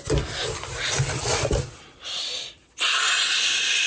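Muffled handling thumps and rustles for about two seconds, then a short breathy puff and a steady breathy hiss from about three seconds in, like a voice making a long "shhh" sound.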